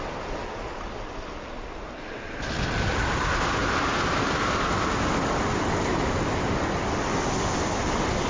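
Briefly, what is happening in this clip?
Ocean surf washing on the shore.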